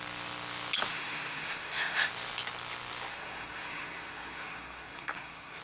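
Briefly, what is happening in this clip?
Broken pottery shards clicking lightly as they are moved about by hand on a tabletop: a few scattered sharp clicks.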